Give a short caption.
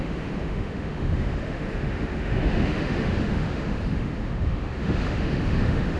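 Wind buffeting the microphone over the steady wash of small waves breaking on a sandy beach.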